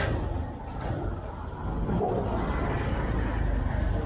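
Outdoor city ambience with a steady low rumble, two short knocks of handling noise near the start, and a brief voice sound about two seconds in.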